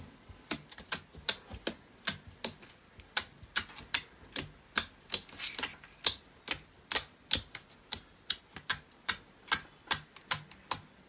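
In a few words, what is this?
slime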